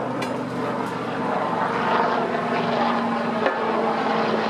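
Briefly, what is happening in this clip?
Steady engine drone, with a few sharp knocks and scrapes as a wooden board is set against a rusted steel plate.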